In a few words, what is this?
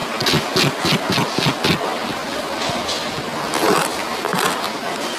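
knife cutting food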